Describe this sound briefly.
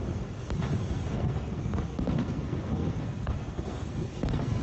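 Aerial fireworks shells bursting in a display.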